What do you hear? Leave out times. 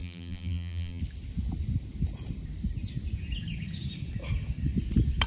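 Outdoor wind buffeting the microphone as an uneven low rumble, with faint bird chirps now and then.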